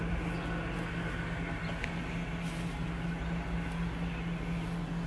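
A steady, even machine hum at one low pitch, with a few faint light ticks over it.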